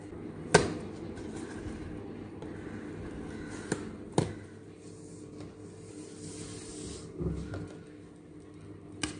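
Corrugated cardboard pieces being handled and set down on a table: a few sharp taps, the loudest about half a second in, with light rubbing and a dull bump between, over a faint steady hum.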